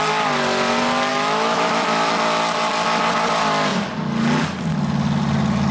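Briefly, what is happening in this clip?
Rock bouncer buggy's engine revving hard in repeated surges, its pitch climbing and dropping back again and again, with steadier stretches between, under load as the buggy claws up a steep dirt hill.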